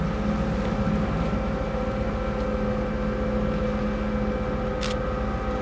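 Ferry's engines and propellers running steadily under way: a constant low drone with steady hum tones over the rumble of the churning wash. Two brief sharp high sounds about four and a half and five and a half seconds in.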